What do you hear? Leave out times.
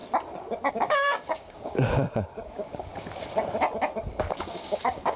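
A flock of chickens clucking repeatedly at feeding time.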